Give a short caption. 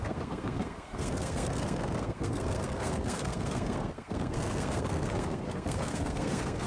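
Wind buffeting the microphone held out of a fast-moving LHB passenger coach, over the steady rumble of the train running on the track.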